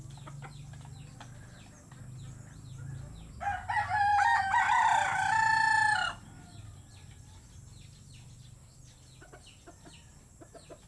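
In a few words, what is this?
rooster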